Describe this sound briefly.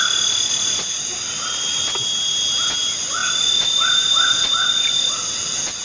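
Loud night chorus of forest insects.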